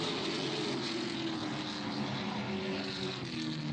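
Race truck engines running at speed around an oval track. The pitch falls over the first couple of seconds as a truck goes past, then holds steady.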